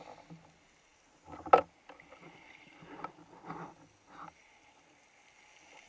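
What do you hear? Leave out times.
Underwater camera sound.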